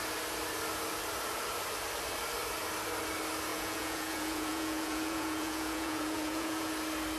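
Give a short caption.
iTeraCare terahertz handheld health blower running steadily, its fan blowing air with a constant whooshing rush and a steady low hum.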